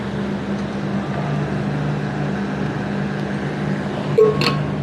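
Steady low hum with no speech, broken by a sharp click about four seconds in and a fainter one just after.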